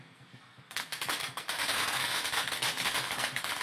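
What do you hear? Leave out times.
A string of firecrackers going off in a rapid, dense crackle of loud bangs.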